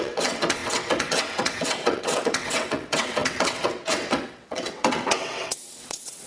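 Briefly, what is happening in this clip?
Hand ratchet with socket extension clicking rapidly in bursts as nuts are tightened, clamping the window glass to the power window regulator.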